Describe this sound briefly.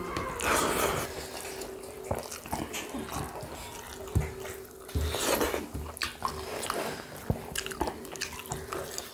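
Two people eating rice and chicken-spinach curry with their hands from steel plates: soft wet chewing and the squish of rice being mixed by hand, with scattered small clicks. A faint steady hum runs underneath.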